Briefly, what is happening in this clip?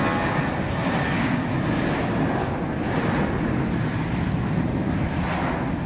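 Airbus A320-231's IAE V2500 turbofan engines at takeoff thrust: a loud jet roar with a whine as the airliner rolls down the runway past.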